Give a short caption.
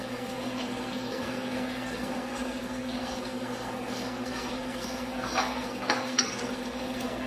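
HAAS TM-1 CNC mill cutting an aluminum ring with an end mill under coolant.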